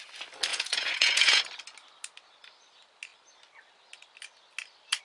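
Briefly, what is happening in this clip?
Light clicks and clinks of carbon fibre tent pole sections being handled and taken apart on their elastic shock cord.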